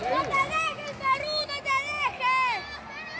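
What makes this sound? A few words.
crowd shouting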